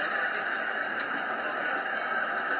Sound effects > Vehicles
tram sounds emmanuel 15
23, line, tram